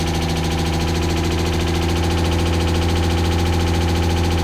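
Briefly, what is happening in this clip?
Mazda KL-DE 2.5-litre V6 on its first start after being fitted.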